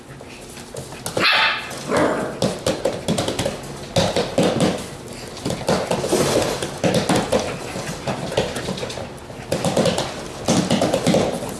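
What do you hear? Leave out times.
Border collie puppies barking and yipping in play.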